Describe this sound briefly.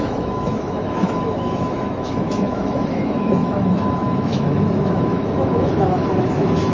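Stationary CSR electric multiple-unit train of the Sarmiento line heard from inside the carriage: a steady hum of its running ventilation and onboard equipment with a thin, constant high whine.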